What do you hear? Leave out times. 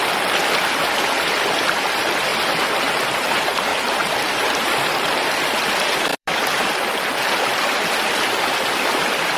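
Shallow stream flowing steadily over rocks, a continuous rush and splash of water.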